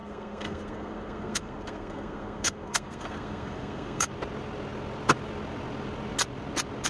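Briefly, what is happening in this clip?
MIG welder tack welding a sheet-metal panel: about a dozen short, sharp zaps scattered over a steady hum, the tacks spaced an inch or so apart to hold the panel in alignment.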